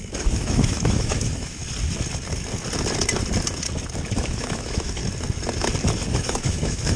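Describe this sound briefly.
Mountain bike descending a muddy dirt trail at speed: wind rumbling on the camera microphone, tyres on the dirt, and the bike rattling and clattering with many quick knocks over bumps and roots.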